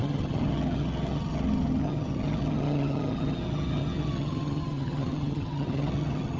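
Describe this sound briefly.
Small engine of a Cardinal shed mover running steadily under load as it carries a small wooden shed.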